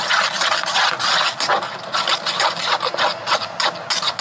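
A utensil stirring and scraping around a small bowl, mixing scent into clear-glue slime before the activator goes in; quick, uneven scraping strokes.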